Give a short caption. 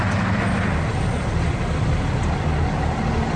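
Road traffic passing close by: trucks and pickups towing trailers, with engines running and tyre noise on the road.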